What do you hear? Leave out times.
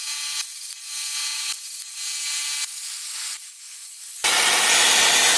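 CNC plasma cutting table working on a metal sheet: quieter mechanical whirring in short stop-start runs as the torch moves.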